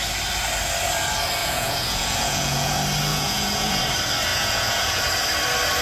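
Power tool running steadily under the car, a loud high hiss with no break, as the exhaust is worked on for a secondary catalytic converter delete.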